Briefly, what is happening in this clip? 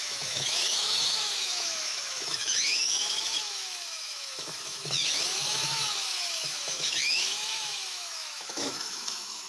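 Electric screwdriver backing self-tapping screws out of a chainsaw's plastic handle housing.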